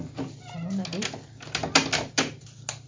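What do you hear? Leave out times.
Handling noise from a phone being moved about: irregular sharp clicks and knocks.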